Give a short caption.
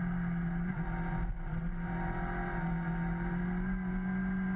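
Onboard sound of a motorcycle engine under way on a race track, pulling up through the gears with its pitch rising in steps.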